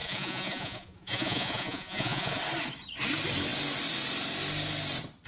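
Cordless drill with a 5/8-inch bit boring a hole through a golf cart's floorboard, run in about five bursts of one to two seconds with short pauses between, until the bit goes through.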